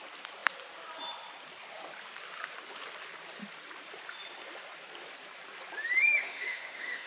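A stream running steadily, with small birds chirping high over the water. A sharp click about half a second in, and one louder call that rises and then holds, about six seconds in.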